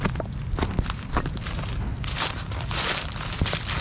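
Footsteps crunching on dry fallen leaves and dirt, an uneven run of crackling steps, with a few louder crunches in the second half.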